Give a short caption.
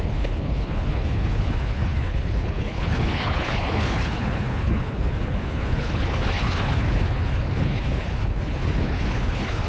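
Surf washing onto a beach, with wind buffeting the microphone in a steady low rumble. The hiss of the waves swells louder a few times.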